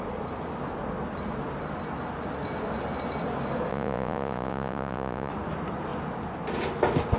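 Freshly roasted coffee beans tipped from a stainless steel mesh colander, rattling and clinking into a ceramic bowl over a steady background noise. A few sharp knocks come near the end.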